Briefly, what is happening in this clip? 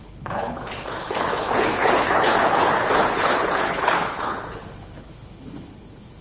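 A single sharp click.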